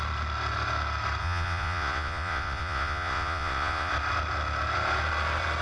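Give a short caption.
Big-block Chevrolet V8 of a supermodified race car, heard onboard at racing speed, loud and continuous. Its pitch drops and climbs again over and over as the car lifts for the turns and accelerates down the straights.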